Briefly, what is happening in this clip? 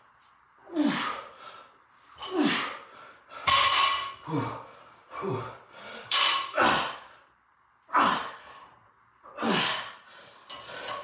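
Hard breathing in time with barbell bent-over rows.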